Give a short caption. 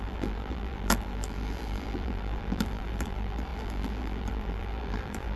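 Lock pick and tension wire working the pins of a Cajun Lockpick Silver Bullet lock: a handful of scattered sharp clicks.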